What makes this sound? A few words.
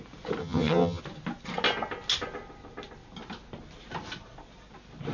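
bandsaw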